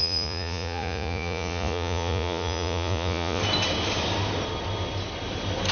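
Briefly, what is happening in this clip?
Diesel locomotive running with a steady low hum, as it prepares to pull out.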